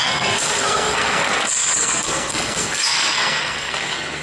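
Ball hockey play: sneakers squeaking on the court in short high chirps, with sticks and the ball knocking sharply several times.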